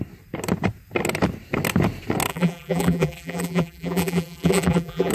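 Quarter-inch drive ratchet clicking as it loosens a bolt, a quick run of short clicks, several a second.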